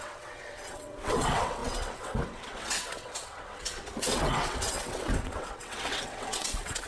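A caver breathing hard and heavily from the effort of climbing a rope, several strong breaths a few seconds apart, with sharp clicks of climbing gear in between.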